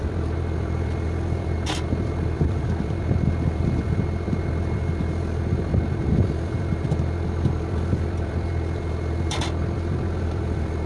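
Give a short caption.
A fishing boat's engine runs with a steady low drone, under irregular soft thumps and a few sharp clicks of galley work.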